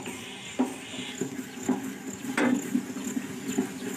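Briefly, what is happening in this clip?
Irregular metal knocks, rubbing and clatter from parts of a Kamco power tiller's rotary tine assembly and axle being handled.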